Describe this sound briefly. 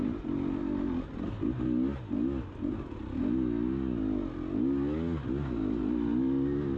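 KTM 300 XC-W's single-cylinder two-stroke engine under way on a rough trail, the throttle constantly opened and closed so the pitch keeps rising and falling.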